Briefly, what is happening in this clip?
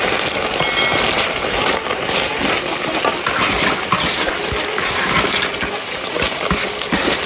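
Shredded cabbage being tipped into a metal cooking pot and stirred with a wooden spoon: a steady rustle of the leaves with scattered light knocks and scrapes of the spoon against the pot.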